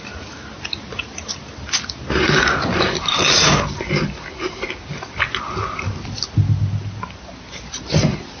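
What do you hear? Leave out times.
Close-miked eating sounds: wet chewing of a soft red bean bun with small clicks.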